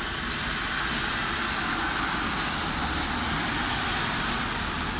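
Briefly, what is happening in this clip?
City street traffic on a wet road.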